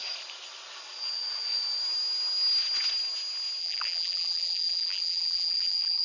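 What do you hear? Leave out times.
Flextail Tiny Pump's small electric motor whining steadily as it inflates a sleeping pad, heard sped up with the footage so the whine sits very high and thin.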